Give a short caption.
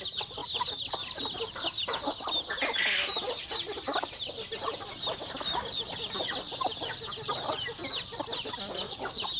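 A crowd of chicks peeping continuously in a dense, high-pitched chorus, with hens clucking underneath.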